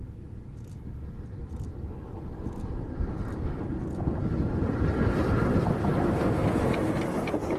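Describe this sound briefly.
SR Battle of Britain class steam locomotive 34053 Sir Keith Park running past at the head of a train of coaches. The sound swells as it approaches.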